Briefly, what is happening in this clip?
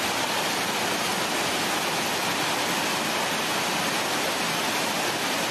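Waterfall pouring into a deep plunge pool: a steady, loud rush of falling water.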